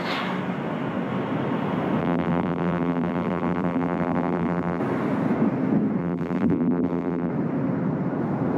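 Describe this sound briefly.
Loud sawmill machinery running: a dense, steady din of saws and chain conveyors clattering as boards move through the mill.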